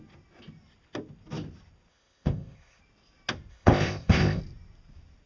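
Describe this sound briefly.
Stiff woven composite panel handled and knocked against a boat-hull mold frame: a run of irregular knocks and thuds that grow heavier.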